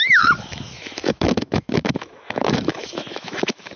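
A child's brief high squeal, then irregular sharp knocks and rustling from a phone being jostled and handled close to its microphone on a trampoline.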